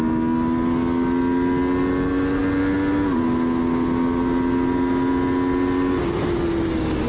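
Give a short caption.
Track motorcycle engine under hard acceleration.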